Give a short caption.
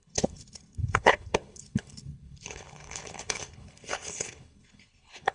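Tarot cards being shuffled and handled by hand: cards sliding and rustling against each other in short flurries, with scattered sharp taps and clicks.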